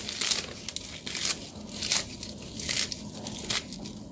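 Fresh spinach leaves being torn and handled by hand over a bowl: a string of short, irregular soft crackles and rustles.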